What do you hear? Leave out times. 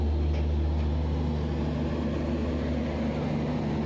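Express passenger train running, heard from aboard: a loud, steady low drone with a constant hum, slowly growing a little louder.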